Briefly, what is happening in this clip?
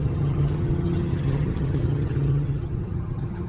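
Semi truck's diesel engine and road noise heard from inside the cab while driving on a gravel road.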